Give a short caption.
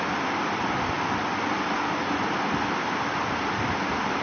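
Steady background noise of a shop interior, an even rushing hiss and rumble with no distinct events.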